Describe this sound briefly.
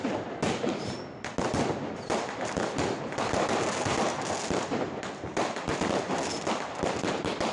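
Fireworks going off in rapid succession: many sharp bangs and crackles.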